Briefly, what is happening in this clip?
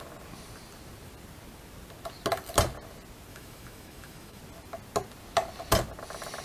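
Sharp clicks and taps of a hand tool working a plastic model-kit part.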